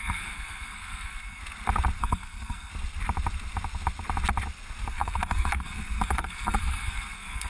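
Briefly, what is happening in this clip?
Mountain bike rolling fast down a rough dirt trail: a steady rumble of wind on the microphone, with frequent rattling knocks as the bike and camera jolt over bumps.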